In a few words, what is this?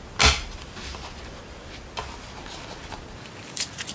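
DVD case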